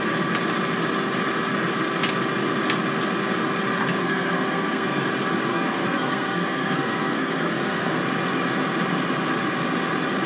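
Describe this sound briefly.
Air fryer fan running with a steady, even hum while it cooks at 400 degrees.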